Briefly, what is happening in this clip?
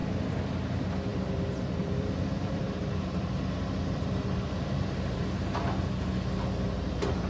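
Diesel engines of hydraulic excavators running steadily as they dig a muddy trench.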